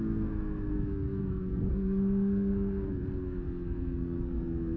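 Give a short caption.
Sport motorcycle engine running at a steady cruise under wind noise on the microphone.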